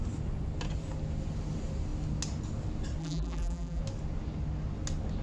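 A handful of small scattered clicks and snaps of a plastic housing being pried apart by hand, over a faint steady low hum.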